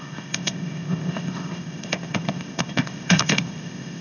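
About ten sharp computer keyboard keystrokes, irregularly spaced and mostly in the second half, as a username and password are typed into a login box. A faint steady low hum lies underneath.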